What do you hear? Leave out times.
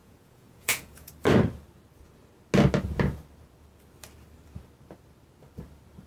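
An FPV quadcopter frame being handled and set down on a work mat.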